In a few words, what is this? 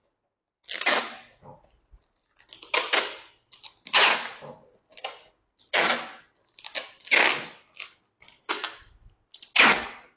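packing tape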